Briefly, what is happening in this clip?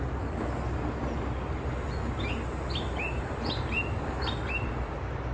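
Songbirds calling.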